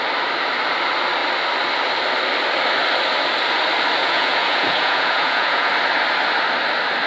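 Wind blowing steadily through a leafy tree, the leaves rustling in an even rushing hiss.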